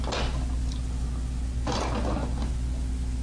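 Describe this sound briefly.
A hand screwdriver driving a screw through a plastic back plate into a wall anchor.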